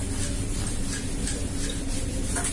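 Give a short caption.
Whiteboard eraser wiping across a whiteboard in quick back-and-forth strokes, a faint, irregular series of soft scrubbing swishes.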